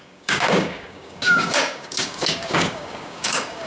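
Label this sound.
nail gun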